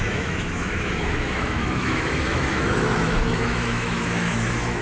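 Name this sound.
vehicle engine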